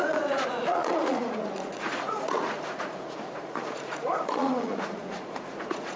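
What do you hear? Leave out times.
Tennis rally on a clay court.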